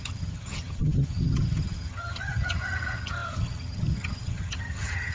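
A rooster crows once, a wavering call starting a little over one and a half seconds in and lasting about a second, over bouts of low rumbling noise.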